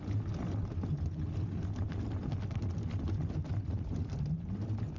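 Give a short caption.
Fat-tyre e-bike rolling over rough grass and dirt: a steady rumble with a busy rattle from the frame and tyres over the uneven ground, and wind on the microphone.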